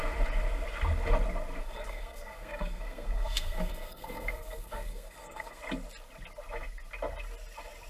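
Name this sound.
outboard motor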